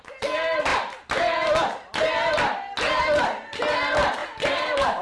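A small group clapping in rhythm while their voices chant or shout in time, egging the pair on to kiss.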